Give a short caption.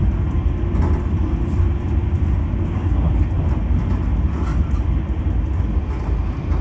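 Steady low rumble and rail noise of an LHB passenger coach running at speed, heard from inside the air-conditioned first-class sleeper compartment.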